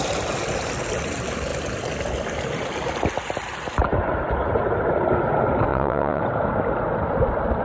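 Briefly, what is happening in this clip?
Shallow mountain stream running over rocks, a steady rush of water.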